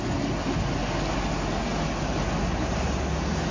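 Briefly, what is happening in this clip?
Heavy vehicles, an articulated lorry and box vans, driving past on the road, with a steady engine and tyre rumble.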